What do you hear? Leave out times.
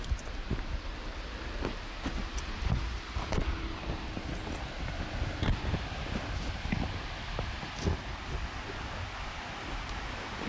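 Footsteps along a dirt forest trail: irregular crunches and scuffs.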